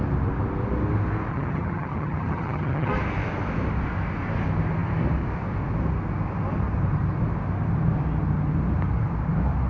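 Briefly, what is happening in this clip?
Car engine running at low speed while creeping forward in a queue, a steady low drone.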